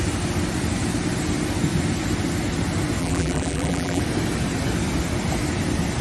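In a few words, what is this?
wind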